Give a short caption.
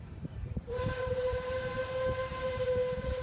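Lunk single-chime steam whistle on the locomotive Myron H giving one long blast of a single steady note with a loud hiss of steam.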